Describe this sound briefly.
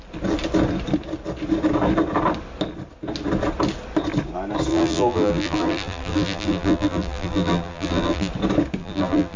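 Dried corn kernels being ground in a volcanic-stone molcajete: the stone pestle is pushed and turned against the bowl in repeated strokes, crunching and grating the kernels into coarse cornmeal. A steady low hum runs underneath.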